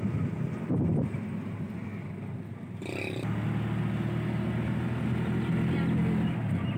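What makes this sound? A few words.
auto-rickshaw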